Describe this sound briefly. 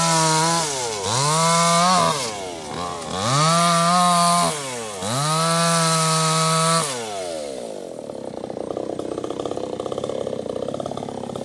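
Two-stroke chainsaw cutting into the trunk of a sonokeling (Indian rosewood) tree at high revs, the engine note dipping briefly between surges.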